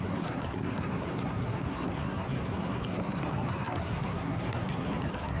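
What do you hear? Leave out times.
Steady rush of a flowing stream with rain falling on the water, full of fine drop ticks.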